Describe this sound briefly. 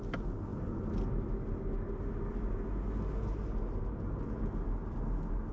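2024 Skoda Kamiq's 1.0 TSI three-cylinder turbo petrol engine and its tyres on the road while driving: a steady low rumble.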